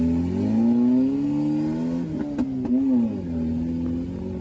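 Turbocharged Honda F20B engine, mid-mounted in a CRX and heard from inside the cabin, pulling the car away under throttle. Its pitch climbs for about two seconds, wavers with a couple of sharp clicks, drops, then holds a steady pull.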